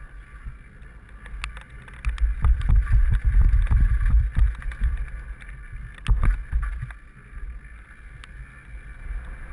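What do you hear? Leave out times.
Mountain bike descending a rough dirt and gravel trail, heard through a helmet-mounted camera: wind buffets the microphone in uneven gusts of low rumble, over frequent clicks and rattles from the bike running over stones.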